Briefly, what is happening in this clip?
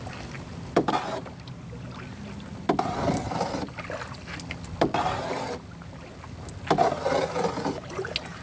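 Canoe paddle strokes: a plastic canoe being paddled.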